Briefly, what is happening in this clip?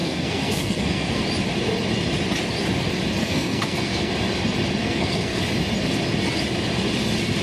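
Freight train of tank cars rolling steadily past at close range, the steel wheels rumbling on the rails and clicking over the joints.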